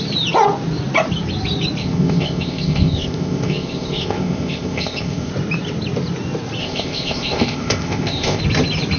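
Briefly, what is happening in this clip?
Chickens clucking softly, with many short scattered calls and a few louder ones, over a steady low hum.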